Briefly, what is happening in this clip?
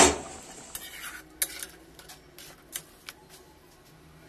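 Metal spatula scraping and clinking against a steel kadhai while a curry is stirred.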